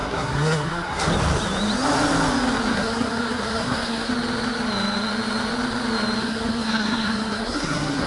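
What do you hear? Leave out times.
Electric motors and propellers of a tricopter whining, heard from the craft's own onboard camera.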